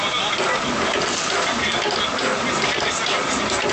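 Bang & Olufsen Beosound 9000 CD changer's disc carriage travelling sideways along its row of discs after a button press, with a run of light irregular clicks and ticks from the mechanism.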